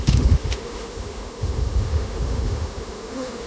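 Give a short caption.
Honeybees buzzing over an open hive with its frames exposed: a steady hum.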